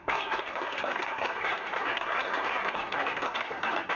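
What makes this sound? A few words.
applause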